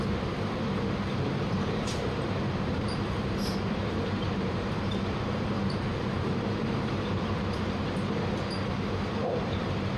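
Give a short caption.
Steady low hum and hiss of an electric ceiling fan running in a hall.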